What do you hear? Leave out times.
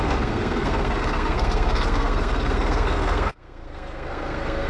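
New Holland compact tractor's diesel engine running steadily while it works the front loader.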